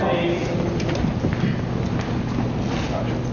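Film-set room tone between a slate and the call of 'Action': a steady low hum with faint scattered clicks and shuffles, opening on the dying echo of the clapperboard's snap.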